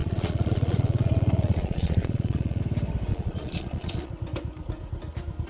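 Small underbone motorcycle engine running as it rides up and pulls to a stop, loudest about a half to one and a half seconds in, then settling to a softer idle.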